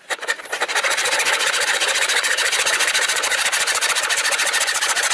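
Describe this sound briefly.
Hand saw cutting through a wooden bar.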